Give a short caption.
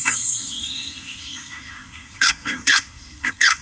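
Red-breasted geese giving short, sharp, shrill calls, about a dozen in all, in quick pairs and threes with pauses between the clusters.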